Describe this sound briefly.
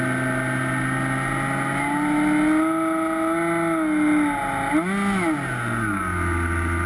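Electric motor and propeller of a Skywalker FPV plane, heard from the onboard camera, droning at a steady pitch.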